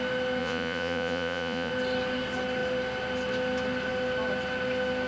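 Steady mechanical hum with several constant whining tones over an even rush, heard inside a Boeing 737 cabin while the wing is being de-iced.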